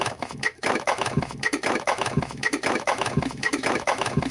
Sound effects > Other
Horror Sound
Movie, Free, Rattle, Nightmare, Scary